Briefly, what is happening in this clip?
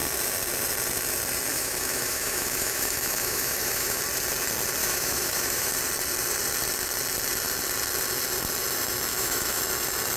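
Flux-core wire-feed welding arc burning overhead on a steel plate.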